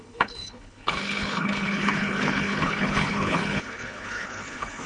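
Compact Cook Elite multicooker: a knob press with a short beep, then its motor runs steadily for under three seconds, turning the four-blade knife through flour, butter and water for shortcrust pastry on program 24, and stops suddenly. A second short beep near the end.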